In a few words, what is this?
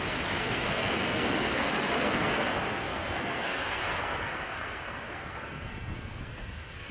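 ocean waves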